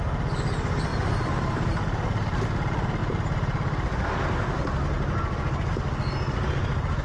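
Outdoor market background dominated by a steady low rumble, with a few faint short ticks and no clear voices.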